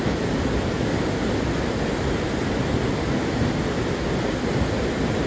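Muddy mountain-river flood carrying logs and sediment: a loud, steady, deep rushing roar of water.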